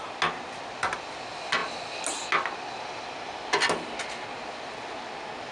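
A plastic card tapping and scraping on the glass of a hand mirror as it chops powder into lines: a run of sharp, irregular clicks, about one every half second to second, with a quick pair near three and a half seconds in, ending about four seconds in.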